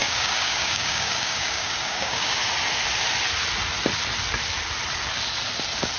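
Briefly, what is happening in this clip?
Vegetables frying in oil in an iron karahi: a steady sizzle, with a metal spatula scraping and clicking against the pan.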